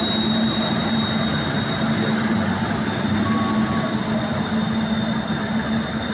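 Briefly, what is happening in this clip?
Pangrango passenger train's coaches rolling past on the rails, their wheels squealing in high, drawn-out tones.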